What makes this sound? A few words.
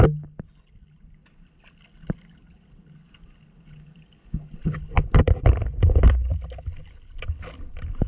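water splashing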